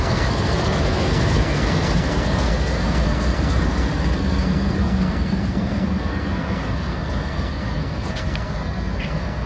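Freight train passing close by: its rear distributed-power diesel locomotive goes past with a steady engine hum under the noise of rolling wheels, and the noise eases slightly toward the end as the last of the train goes by.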